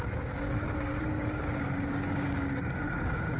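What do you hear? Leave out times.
Dirt-track race car's engine at racing speed, heard from inside the cockpit.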